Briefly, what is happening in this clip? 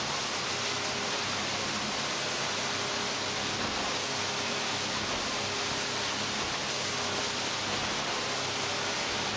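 Steady rush of wind and water with a low engine drone from a sport-fishing boat running at speed on open ocean.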